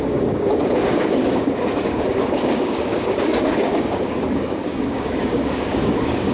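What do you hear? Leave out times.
Mumbai suburban electric local train running at speed, its wheels on the rails heard from aboard.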